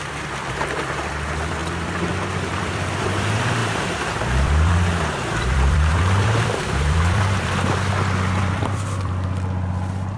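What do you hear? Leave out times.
Nissan Patrol SUV engine running as it drives toward the camera through a shallow, ice-covered stream, growing louder.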